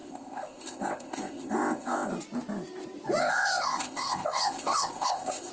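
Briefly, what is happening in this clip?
Litter of 26-day-old chocolate Labrador Retriever puppies play-fighting: small growls and grunts.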